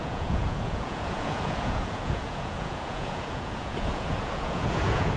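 Ocean surf surging and breaking against dark volcanic rock at the foot of a cliff, with wind buffeting the microphone. The surge grows a little louder near the end as a wave comes in.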